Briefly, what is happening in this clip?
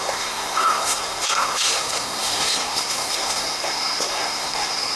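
Outdoor ambience: a steady high-pitched insect trill.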